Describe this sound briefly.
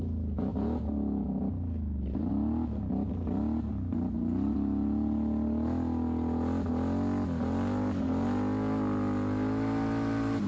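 ATV engine running under load on a dirt trail, its revs rising and falling with the throttle. The pitch climbs.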